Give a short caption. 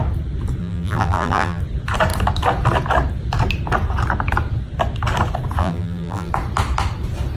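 Potassium chloride salt substitute being poured and stirred by hand into water in a plastic tub: irregular bursts of scraping and clicking of fingers and grains against the plastic, with water swishing.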